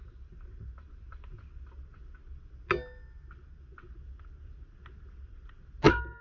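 Air rifle shots at a slug-shooting range: two sharp cracks, each followed by a short metallic ring, about three seconds apart, the second one louder. Faint scattered ticks lie between them.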